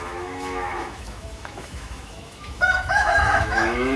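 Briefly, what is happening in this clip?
Cattle mooing.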